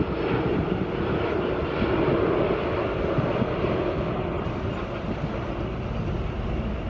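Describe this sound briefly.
Boeing 747-8 freighter on final approach, its four GEnx jet engines at approach power making a steady rumble with a low drone.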